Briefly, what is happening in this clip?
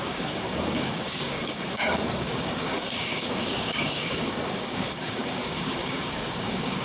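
Oil sizzling steadily under a paratha shallow-frying on a hot tawa.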